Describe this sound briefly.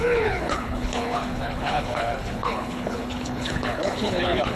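Pickleball paddles hitting the hard plastic ball: sharp pops, one after another in rallies, from this court and neighbouring courts, over a background of players' voices.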